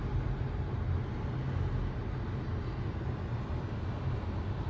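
Steady low car rumble heard from inside the cabin while driving: engine and road noise.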